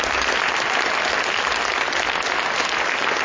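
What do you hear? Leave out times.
Audience applauding: many people clapping at once, steady and sustained.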